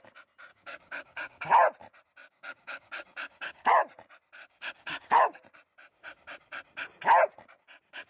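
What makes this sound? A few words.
dog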